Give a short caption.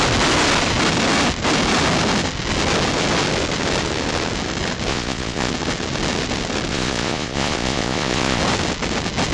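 Loud, steady wind buffeting the microphone on a racing sailboat sailing heeled, with water rushing along the hull underneath.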